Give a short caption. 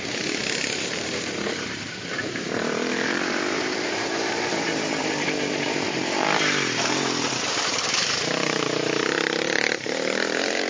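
Kawasaki KFX400 quad's single-cylinder four-stroke engine revving hard, its pitch climbing and dropping again and again as it accelerates and backs off.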